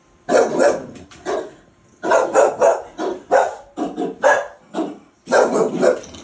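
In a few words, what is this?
dog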